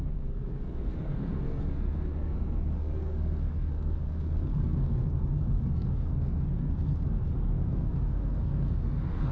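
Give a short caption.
A car driving: steady engine and tyre rumble, without a break.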